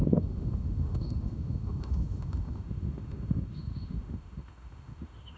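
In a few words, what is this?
wind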